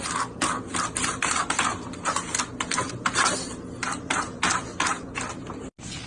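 A pug rummaging head-first in a cupboard: an irregular run of quick scratches, knocks and rustles, two to four a second, which stops abruptly about six seconds in.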